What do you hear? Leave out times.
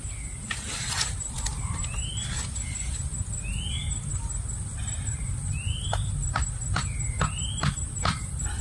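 A wooden stake being pounded into the ground with a chunk of wood.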